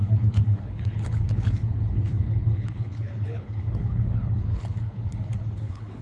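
A car engine idling with a low, steady rumble, with people talking faintly in the background.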